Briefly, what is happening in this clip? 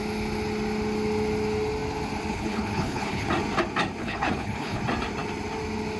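Excavator's diesel engine running under load, its pitch dipping and recovering repeatedly as the hydraulics work, with scattered sharp knocks and clanks.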